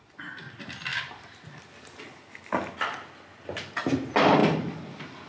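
A few quiet knocks and rustles of handling and movement, spaced by near-silent gaps, the loudest about four seconds in and dying away over about a second.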